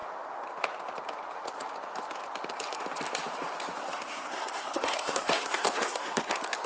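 Hoofbeats of a horse cantering on a dirt cross-country track, growing louder as it comes past and loudest about five and a half seconds in.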